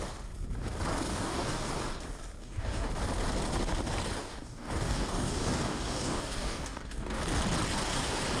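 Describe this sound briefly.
Skis sliding and carving down a groomed snow piste, with wind rushing over the microphone.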